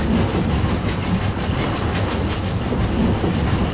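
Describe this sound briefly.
Train running on the rails, heard from inside a railroad car: a steady rolling rumble with a fast, even clatter of the wheels.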